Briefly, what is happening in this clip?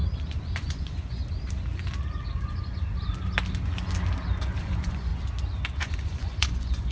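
Outdoor garden ambience.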